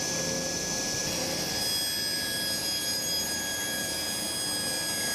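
Table saw running with a steady high whine while a wooden panel is crosscut on a sliding table.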